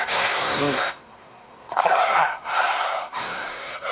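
A person breathing hard in loud, hissy gasps, about four breaths in a row, with a short voiced groan during the first.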